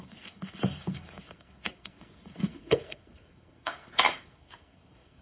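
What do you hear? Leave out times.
Handling of a plastic yogurt tub and its lid: a few light clicks and knocks, with short crinkly rustles.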